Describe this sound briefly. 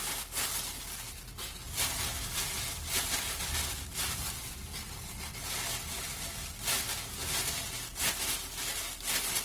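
A wooden utensil knocking and scraping against a glass mixing bowl in scattered taps while rice is stirred.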